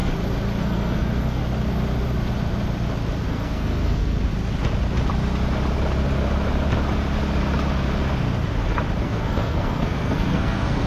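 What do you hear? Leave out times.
Motor scooter on the move, its small engine running under a steady low rumble of road noise.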